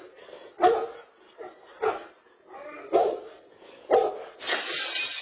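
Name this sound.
dog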